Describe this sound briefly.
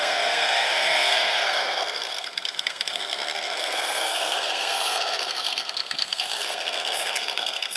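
A 1/18-scale PRC QX-4 mini RC rock crawler driving over dirt and rocks: its small electric motor and gears whine, mixed with the simulated truck engine sound from its built-in sound module.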